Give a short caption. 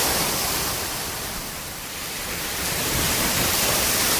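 Sea waves washing on a shore.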